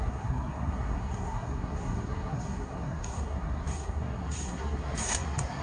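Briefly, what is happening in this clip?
Car driving at low speed: steady low road and engine rumble.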